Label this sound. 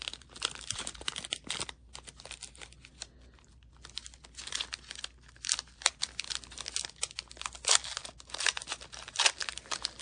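foil wrapper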